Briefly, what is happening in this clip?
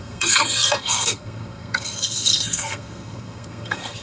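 A metal spoon stirs thick oatmeal in a stainless steel pot: irregular scrapes and light clinks as the spoon rubs the pot's bottom and sides. A faint steady low hum runs underneath.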